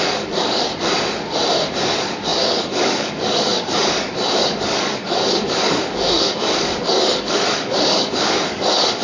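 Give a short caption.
Rapid, rhythmic, forceful breathing in and out through the nose.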